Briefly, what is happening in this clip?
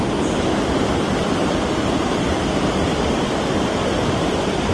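Steady rush of a rocky mountain stream, water tumbling over a small cascade.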